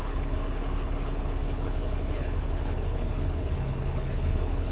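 Engine drone and road noise heard from inside a moving bus: a steady low hum over tyre and cabin rumble, growing a little stronger about three and a half seconds in.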